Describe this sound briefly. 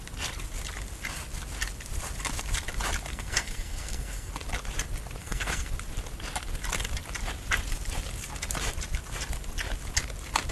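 Wild boars feeding.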